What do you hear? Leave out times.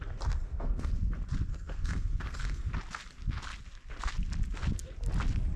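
Steady crunching footsteps on a gravel and dirt road.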